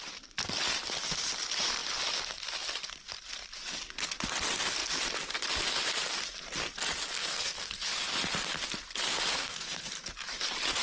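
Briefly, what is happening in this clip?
Footsteps crunching through a thick layer of fallen autumn leaves at a walking pace, one step after another.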